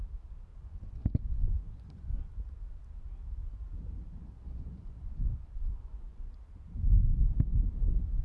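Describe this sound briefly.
Wind buffeting the microphone in gusts: a low rumble that swells and drops throughout.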